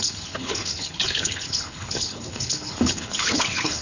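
Milk squirting from a water buffalo's teats into a metal bucket during hand milking: a quick, irregular run of short spurts, one with each squeeze.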